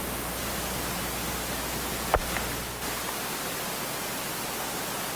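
Steady hiss of background noise, with no speech. There is one sharp click about two seconds in, and a low hum fades out shortly after.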